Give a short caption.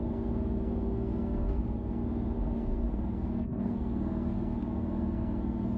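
Kubota mini excavator's diesel engine running steadily at working speed as the boom and thumb pull small pine trees out by the roots.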